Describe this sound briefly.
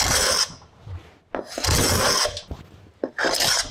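Hand plane shaving the edge of a wooden board held in a vise.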